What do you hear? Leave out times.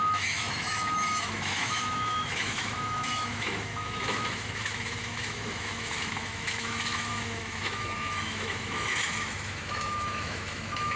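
Diesel engine of a Cat excavator running steadily while it breaks up a wood-frame house, with repeated crashes and cracks of splintering lumber and falling debris.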